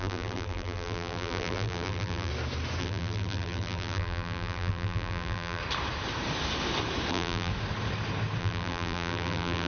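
Humvee's diesel V8 engine running under heavy throttle as the truck drives into deep water, with water splashing and churning around it.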